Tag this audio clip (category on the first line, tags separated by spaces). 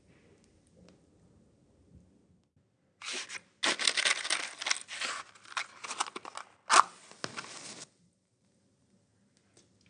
Sound effects > Objects / House appliances
open prender fire match encender